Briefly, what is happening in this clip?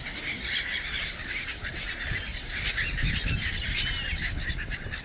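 A flock of waterbirds calling, many short cries overlapping without pause.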